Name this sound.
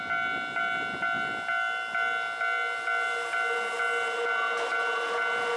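level crossing bell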